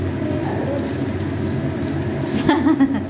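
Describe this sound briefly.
Sweet corn kernels sizzling in hot oil in a non-stick pan while being stirred with a spoon.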